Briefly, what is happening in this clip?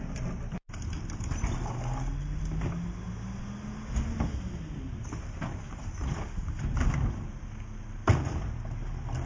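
Rear-loader garbage truck's diesel engine idling, with loud knocks and clatter as trash carts are tipped and banged into the hopper.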